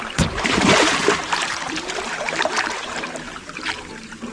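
Water splashing and churning as a hooked shark thrashes at the surface beside the boat's hull, with a few sharp splashes in the first second or so, then dying down to a softer wash.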